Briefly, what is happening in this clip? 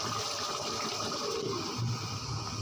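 Pot of mutton, potato and pea curry simmering on low heat, a steady watery bubbling.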